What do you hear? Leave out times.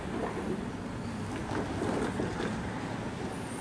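Empty coal hopper cars of a CSX freight train rolling past, a steady rumble and clatter of steel wheels on the rails, with a few faint high squeals.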